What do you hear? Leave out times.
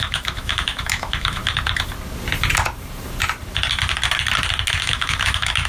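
Typing on an Anne Pro keyboard with lubed Cherry MX Red linear switches on 62 g springs and DSA Hyperfuse ABS keycaps: a fast, steady run of keystrokes with a few short pauses.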